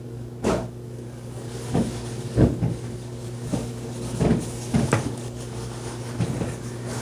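A handful of sharp knocks and clatters, about six, spread unevenly through the stretch as someone handles things at a table, over a steady low hum.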